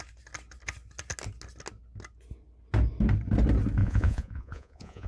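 Screwdriver tightening the ground terminal screw on a light switch, with small scraping clicks of metal on metal, then louder knocking and rustling about three seconds in as the switch and the metal electrical box are handled.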